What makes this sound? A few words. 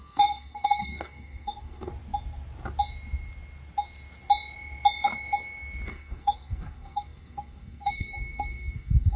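animal bell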